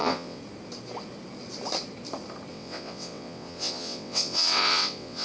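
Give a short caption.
Hands handling small plastic and paper packaging on a tabletop: scattered small clicks and taps.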